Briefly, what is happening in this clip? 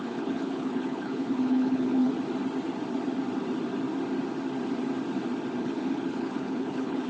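Steady low machine hum with no breaks.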